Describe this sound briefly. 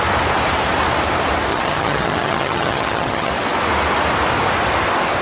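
Steady, even background hiss with no distinct strokes or events.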